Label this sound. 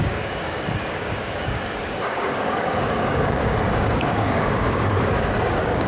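oil pouring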